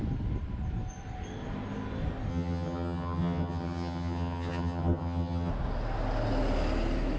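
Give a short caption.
Street traffic beside a city road, with a steady low rumble and a vehicle passing close.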